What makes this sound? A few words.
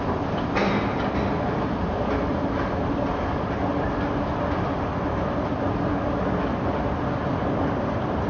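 escalator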